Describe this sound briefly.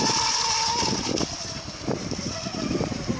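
High, steady electric whine of an RC mono racing boat's Tenshock brushless motor and 30 mm propeller running at speed on the water.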